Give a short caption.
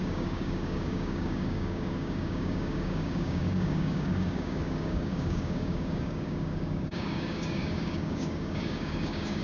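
Pickup truck engine running steadily at low revs while it tows another truck by a ratchet strap.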